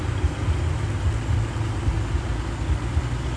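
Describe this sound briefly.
Farm tractor's diesel engine running as it pulls a loaded trailer through floodwater, a steady low rumble that grows a little fainter as it moves away.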